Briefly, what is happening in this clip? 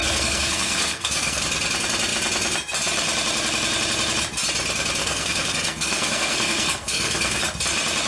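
Stuart 5A single-cylinder model steam engine running fast on compressed air at 40 psi, its exhaust beats so rapid that they merge into a steady chattering hiss.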